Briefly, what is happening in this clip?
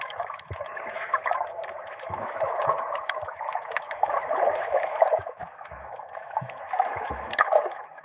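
Sea water sloshing and gurgling around a camera's dive housing just below the surface, heard muffled.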